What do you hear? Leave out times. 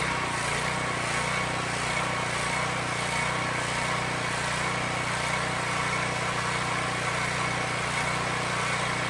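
Kohler engine of a Mi-T-M pressure washer running steadily at its governed high speed.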